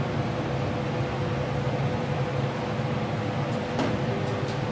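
Steady mechanical drone with a low hum and a faint steady tone, with one brief click about four seconds in.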